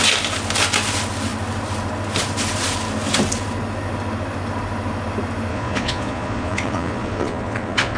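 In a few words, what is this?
frying bacon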